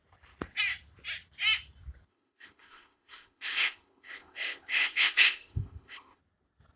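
Feral parakeets giving harsh, screeching calls in quick runs, several birds overlapping, loudest about five seconds in.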